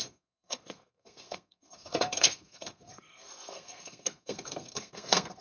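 A plastic under-engine splash shield being handled and fitted back under the car: irregular knocks, scrapes and rustles, loudest a little past the middle and again near the end.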